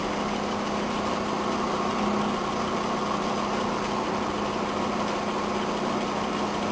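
Okuma-Matrix GP33 OD cylindrical grinder running: a steady machine hum over an even hiss from the spinning grinding wheel and drives, unchanging throughout.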